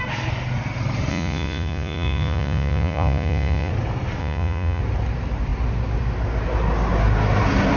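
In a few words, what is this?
vehicle horn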